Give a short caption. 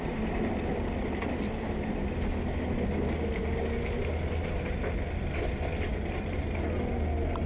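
Excavator engine running steadily, its drone rising and falling as it works.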